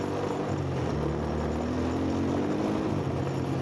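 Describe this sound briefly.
1985 Suzuki four-wheeler's engine running.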